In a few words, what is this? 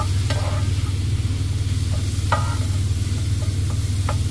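frying pan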